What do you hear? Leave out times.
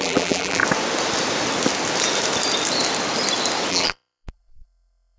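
Woodland outdoor ambience: a steady hiss with scattered small clicks and crackles and a few brief high chirps.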